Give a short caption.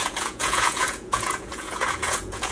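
Reynolds Wrap aluminum foil crinkling and crackling as it is pressed and folded around the top of a plastic shaker cup, with a couple of brief pauses.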